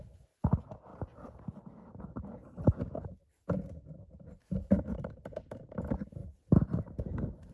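Irregular knocks, clunks and rubbing from a snowblower carburetor with its rubber fuel and vacuum lines being handled and worked into place on the engine. The noises come in bursts with brief silences between them and die down near the end.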